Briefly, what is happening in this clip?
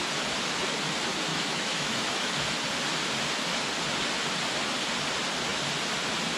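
Minoo Falls, a tall waterfall plunging into its pool, making a steady, unbroken rush of falling water.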